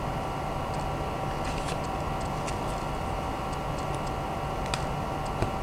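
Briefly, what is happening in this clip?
Scattered light clicks and taps from a deck of oracle cards being handled, over a steady electrical hum.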